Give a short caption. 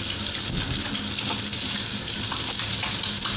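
Water running from a tap into a sink in a steady stream, with a few light knocks.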